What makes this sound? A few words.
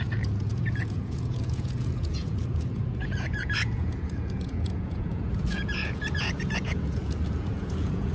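squirrel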